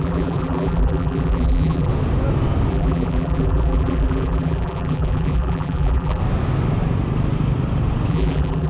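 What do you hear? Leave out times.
City road traffic heard from a moving motorbike: a steady mix of engines and tyres, mostly low rumble, with no single event standing out.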